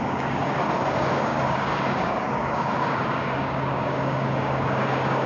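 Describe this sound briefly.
Airbus A320neo jet engines, Pratt & Whitney geared turbofans, with a continuous rushing jet noise and a steady low tone as the airliner passes low overhead on approach and lands. The noise swells again after touchdown.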